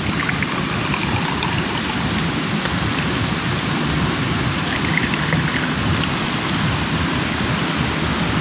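Steady rain falling, an even hiss with a few faint scattered ticks of drops.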